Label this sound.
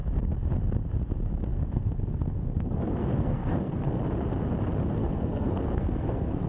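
wind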